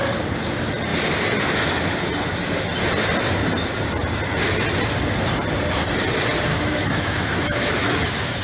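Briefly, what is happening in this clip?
BNSF intermodal freight train rolling past at speed.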